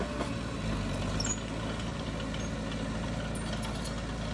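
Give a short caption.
Heavy diesel earthmoving machinery engine running steadily, with a few short knocks.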